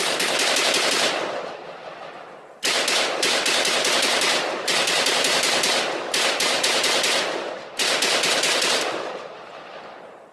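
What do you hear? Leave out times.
Polish AKMS rifle (7.62×39mm) firing.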